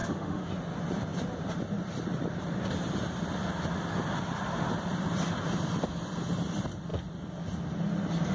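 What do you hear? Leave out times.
Ride noise of a MAN Lion's City Hybrid city bus under way, heard from inside: a steady low drive hum with road noise.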